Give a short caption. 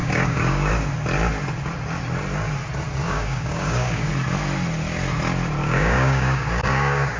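Yamaha Raptor 700R quad's single-cylinder four-stroke engine revving up and down as it is drifted on the road, heard from inside a following car.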